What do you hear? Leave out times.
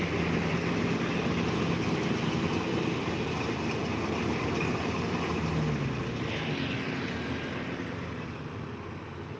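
Engines running: the rice combine harvester working in the field, mixed with highway traffic.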